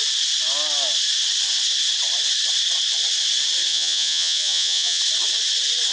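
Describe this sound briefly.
Steady high-pitched drone of insects in the trees, even and unbroken. Faint, indistinct calls lie underneath.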